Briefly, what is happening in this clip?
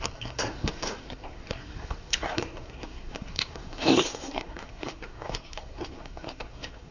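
Close-miked eating of a mouthful of oyster salad with fresh greens.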